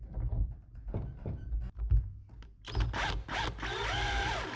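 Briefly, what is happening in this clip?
A run of knocks and clunks as the hollow pole is handled and clamped in a small bench vise.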